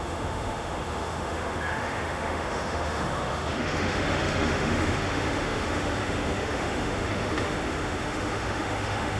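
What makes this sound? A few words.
vehicle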